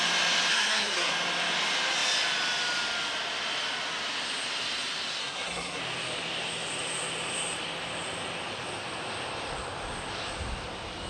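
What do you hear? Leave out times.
Jet airliner engines: a departing jet's whine falls in pitch as it climbs away.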